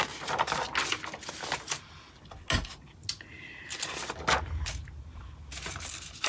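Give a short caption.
Paper and small objects being handled on a craft mat: scattered clicks, taps and paper rustling.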